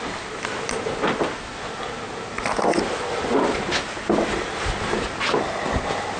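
Footsteps of a person walking through a small room and hallway, soft steps roughly every two-thirds of a second, with a sharp click half a second in and a quick cluster of clicks and knocks about two and a half seconds in.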